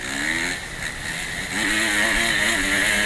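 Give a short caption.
Kawasaki motocross bike's engine revving up and down as it is ridden hard over a dirt track, under steady wind rush on the helmet-mounted camera.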